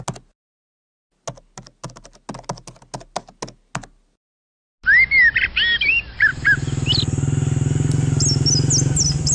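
Two short runs of quick, sharp clicks, then from about halfway birds chirping over a steady engine hum and a constant high whine.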